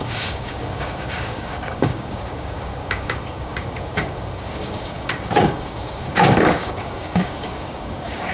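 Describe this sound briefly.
Plastic rear light cluster of a Peugeot 307 SW being worked loose and pulled off the car body: a scattered series of sharp plastic clicks and knocks.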